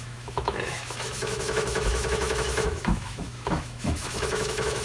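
A wet magic eraser (melamine foam) scrubbing scuff marks off a pebble-finish vinyl door card in quick back-and-forth rubbing strokes, with a few soft knocks. A steady hum comes in twice, about a second in and again near the end.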